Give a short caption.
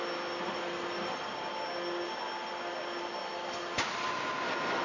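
A 10-ton electro-hydraulic closed-die forging hammer strikes a hot flange blank with seven sharp blows.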